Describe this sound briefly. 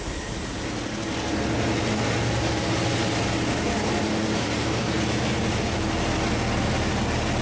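Cab noise of a Sri Lanka Railways Class M2 (EMD G12) diesel-electric locomotive under way: its two-stroke EMD 567 diesel running steadily, with rail noise.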